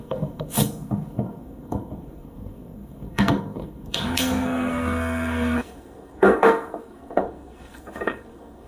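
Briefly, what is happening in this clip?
Vacuen plastic vacuum food-storage containers handled and set down on a stone countertop: about a dozen sharp plastic knocks and clicks at irregular intervals.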